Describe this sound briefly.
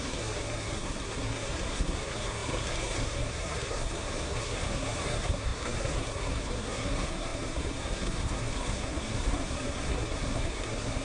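Suzuki GSX-8S's 776 cc parallel-twin engine running as the motorcycle is ridden during its break-in, the engine note rising and falling a little with the throttle. A steady rush of wind and road noise sits under it.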